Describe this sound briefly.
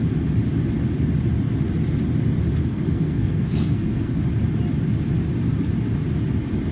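Steady low rumble inside the cabin of a Boeing 777-300ER taxiing, from its GE90 engines at taxi idle and the airliner rolling along the taxiway.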